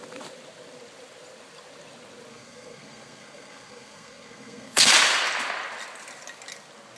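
A single .22 gunshot hits an aerosol spray paint can, which bursts with a sharp bang about four and a half seconds in. A hiss of escaping paint and gas follows and fades over about a second and a half.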